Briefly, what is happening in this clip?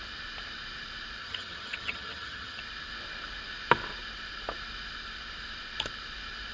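Large syringe being worked in a power steering fluid reservoir: scattered light clicks and knocks of the syringe's tube and plunger.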